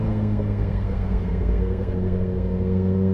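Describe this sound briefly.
Suzuki GSX-R1000's inline-four engine running steadily while the motorcycle is ridden.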